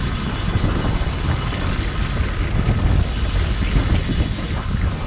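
Wind buffeting the microphone of a camera on a moving bicycle: a steady low rumble that swells and dips with the gusts.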